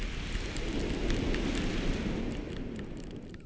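Wind buffeting the camera's microphone during a tandem paraglider flight: a loud, deep rush of air that builds, peaks about halfway through, then eases.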